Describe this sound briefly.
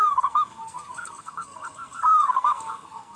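Zebra dove (perkutut) singing: a run of quick soft cooing notes that ends in a louder coo.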